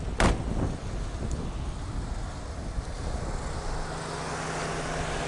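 A pickup truck door shuts with a single loud thud about half a second in, followed by low rumbling noise. From about three and a half seconds in, the steady low hum of the GMC Sierra's 6.2-litre V8 idling comes through more clearly as the hood goes up.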